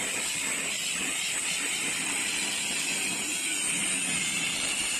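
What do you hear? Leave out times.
Handheld electric sander grinding the painted body panel of a coach, a steady high whine over grinding noise.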